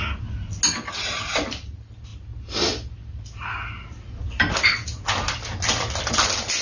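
Metal spoons and chopsticks clinking and scraping against ceramic bowls during a meal, in separate sharp clicks. Near the end comes a denser run of crackling, likely a small plastic food packet being handled and opened.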